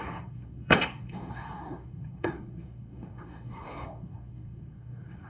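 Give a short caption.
A metal spoon clinking and scraping against stainless steel bowls while eating, about a dozen short sharp clinks at irregular intervals.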